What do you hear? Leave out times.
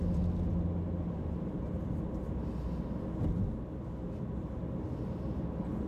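Road noise inside a car moving at highway speed: a steady low rumble of tyres and engine.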